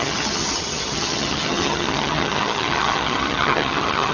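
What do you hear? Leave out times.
A train running past on the line, its wheels clattering over the rail joints.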